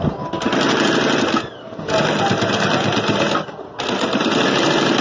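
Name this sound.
sewing machine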